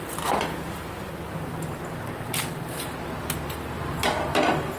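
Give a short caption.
Spatula scraping and clicking against a dosa tava and a plate as a cooked dosa is lifted off and set down: a handful of short, separate scrapes over a faint steady hum.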